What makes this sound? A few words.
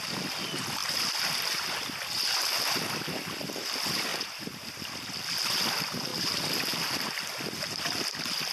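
waves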